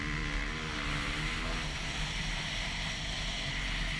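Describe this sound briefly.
Dirt bike engine heard from on board, its pitch rising and falling again and again as the rider works the throttle around the track.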